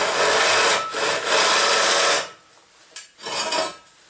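Power drill with a large 1-inch bit cutting into a metal box: a loud grinding rasp for about two and a half seconds with a brief break partway, then a few short spurts of drilling.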